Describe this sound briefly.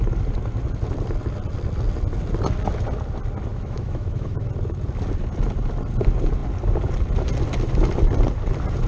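Wind buffeting the microphone over the rumble and clatter of a broken dirt bike rolling down a rough dirt trail with its engine off.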